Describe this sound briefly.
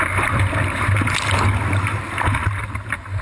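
Water sloshing and splashing against a surfboard in shallow surf, heard from a camera at water level on the board's nose, with a steady low rumble underneath.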